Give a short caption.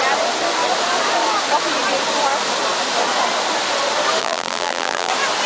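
Water of the Trevi Fountain cascading over its rock-work into the basin, a steady rush, under the babble of many voices in a crowd.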